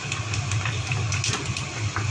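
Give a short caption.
Hot oil sizzling with scattered crackling pops as battered tofu sempol deep-fries in a small pot.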